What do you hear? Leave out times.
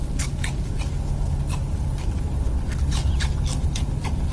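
European badger crunching and chewing a prawn cracker: many sharp, irregular crunches, over a steady low hum.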